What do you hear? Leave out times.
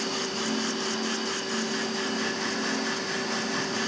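Industrial carton folding machine running steadily: belts and rollers give a steady hum with a fast, even clatter and a high hiss.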